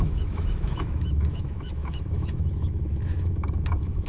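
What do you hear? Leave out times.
Motorboat running across open water.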